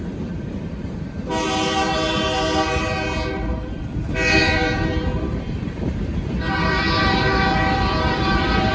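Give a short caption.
BNSF freight locomotive's multi-note air horn sounding a series of long blasts for the grade crossing.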